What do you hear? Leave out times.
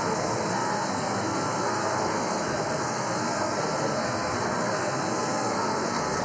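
Water pouring over a low concrete weir.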